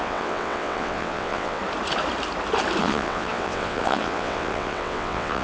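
Shallow creek water running steadily, with a few short splashes from a hooked trout thrashing at the surface, one just before the end.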